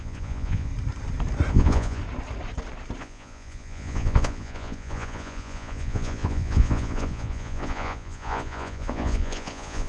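Mountain bike riding fast down rocky dirt singletrack: tyres crunching over dirt and rock, with irregular knocks and rattles from the bike hitting bumps and a low wind rumble on the microphone.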